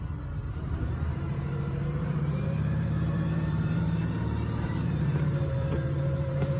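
VDL SB200 bus under hard acceleration, heard from inside the saloon: the diesel engine's drone builds from about a second in, along with the whine of its Voith automatic gearbox and a thin high whine that climbs in pitch. The engine note dips briefly a little past the middle and then picks up again.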